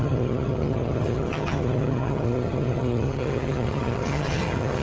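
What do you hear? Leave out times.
Mobile crane's engine running steadily while it lifts a wrecked truck, with scattered knocks and clanks.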